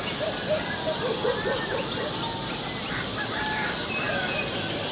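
Morning bird calls. A chicken gives a run of short low calls in the first two seconds, while other birds call and whistle throughout over a steady background hiss.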